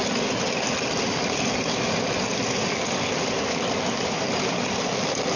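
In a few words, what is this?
model train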